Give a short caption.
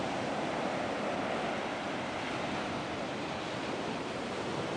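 Small ocean waves breaking and washing up a sand beach and over rocks, a steady rush of surf that swells and fades with each wave.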